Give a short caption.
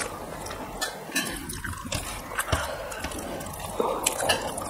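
Chewing and mouth sounds of people eating rice and fish curry by hand, with frequent small wet clicks and smacks.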